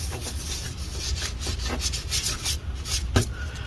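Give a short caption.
A small white wipe is being rubbed back and forth over the plastic keyboard deck of a laptop in quick, faint scrubbing strokes. The deck is being dried of spilled coffee.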